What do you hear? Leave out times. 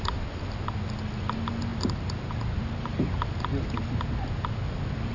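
Fishing reel clicking in short, irregular ticks while a hooked fish pulls on the bent rod.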